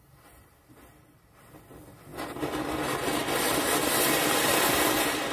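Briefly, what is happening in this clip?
Diwali firecrackers going off along a burning matchstick chain.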